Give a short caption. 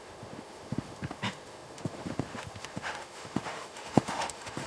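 Hoofbeats of a bay Dutch warmblood mare moving under a rider on arena sand: an uneven run of dull thuds.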